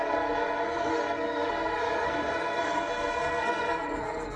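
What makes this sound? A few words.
train horn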